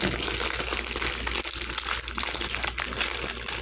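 Crinkling of a Ferrero Rocher chocolate's clear plastic sleeve and gold foil wrapper as it is unwrapped by hand. The crackling is continuous and busy throughout.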